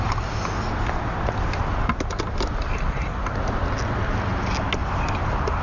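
Steady low outdoor rumble with several sharp clicks and taps from a medium-format camera lens being handled, bunched about one and a half to two and a half seconds in and again near the end.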